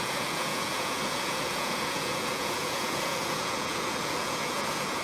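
Handheld gas torch flame burning with a steady hiss on a steel plate, heating it to melt solder; it cuts off shortly before the end.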